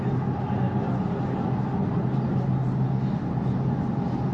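Hyundai Rotem E32000 electric multiple unit running between stations, heard from inside the car: a steady hum from the train with a few even low tones and a fainter higher tone over the rolling noise, holding constant without speeding up or slowing down.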